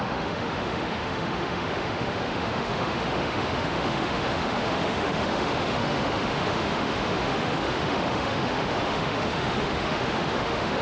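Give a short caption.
Steady rush of wind over an onboard camera microphone on an open-cockpit Clubmans racing car at speed, with the engine and tyre noise blended in and no clear engine note.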